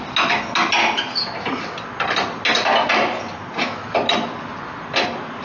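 Irregular metallic clicks and clinks of a hand wrench working the engine-mount bolts on a wood chipper's steel slide rails as they are loosened.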